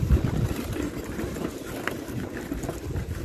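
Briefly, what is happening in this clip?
Footsteps on a dirt-and-gravel path: irregular crunching and rustling.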